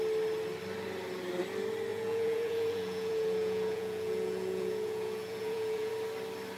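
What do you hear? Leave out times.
Bissell PowerTrak Revolution bagless upright vacuum running on a carpet rug, its motor holding a steady whine that dips briefly in pitch a few times. The owner puts its sound down to the machine having sat unused for a long time, perhaps in its bearings.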